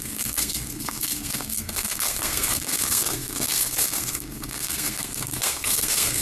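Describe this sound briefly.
Plastic shrink-wrap film crinkling and tearing as it is peeled off a CD jewel case, with many small irregular crackles.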